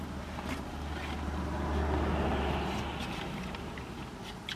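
Low vehicle rumble heard from inside a parked car, swelling about two seconds in and then fading. A few faint clicks sound over it, and the biting into a burger comes near the end.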